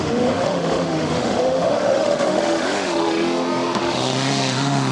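Autocross race cars' engines revving hard as they slide through a dirt hairpin. The pitch dips and rises about halfway through, then an engine holds a steady high note near the end.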